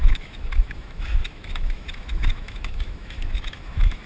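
Irregular crackling and rustling with dull low bumps about every half second to second, typical of someone walking through brush with the camera and gear jostling.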